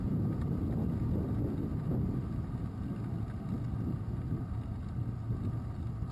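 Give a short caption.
Wind buffeting the microphone of a handlebar-mounted GoPro Hero 2 as a bicycle rides over wet pavement, heard as a steady, uneven low rumble.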